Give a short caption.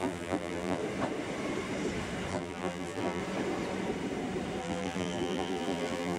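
A train moving past, its wheels clattering over the rail joints with many short clicks.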